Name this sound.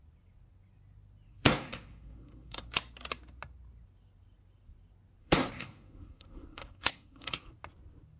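rifle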